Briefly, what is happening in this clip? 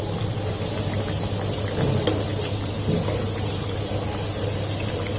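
Chirote pastries deep-frying in oil on a low flame, a steady gentle bubbling, with a few faint clicks from a spoon turning them in the pan.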